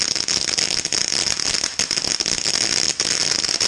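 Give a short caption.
Ground fountain firework spraying sparks.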